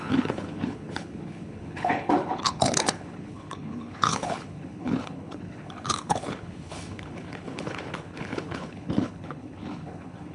Sound effects > Human sounds and actions
Comiendo nachos
Effect of someone eating nachos.